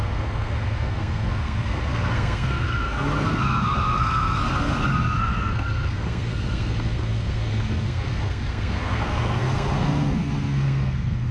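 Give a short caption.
KTM X-Bow's turbocharged four-cylinder engine heard on board the open-cockpit car, revving up and down as it accelerates and lifts between corners. The tyres squeal briefly through several corners.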